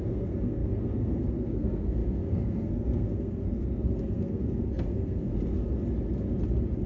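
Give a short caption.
Airbus A320-family jet airliner on its takeoff roll, heard from inside the cabin: the engines at takeoff thrust together with the rumble of the wheels on the runway.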